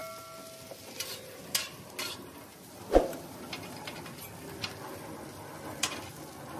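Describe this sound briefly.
Metal spatulas scraping and clacking on a Blackstone steel griddle top as vegetables are turned, over a sizzle.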